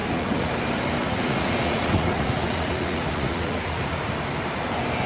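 Steady road traffic noise: a continuous low hum and hiss.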